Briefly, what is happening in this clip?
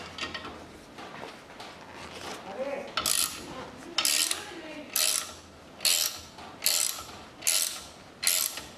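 Ratcheting wrench clicking as it backs off the threaded rods of coil-spring compressors on a car's front strut, releasing the compressed spring.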